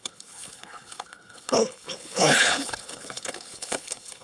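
Split firewood logs knocking and shifting against each other in a woven bamboo doko basket as the load is handled, with scattered clicks and knocks. A short breathy vocal sound comes about two seconds in, like a grunt of effort.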